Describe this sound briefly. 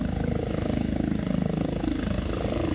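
Air-rescue helicopter running on the ground at lift-off power: a steady, dense rotor and turbine noise with a thin high whine that rises slightly. In the later part it lifts off into a low hover.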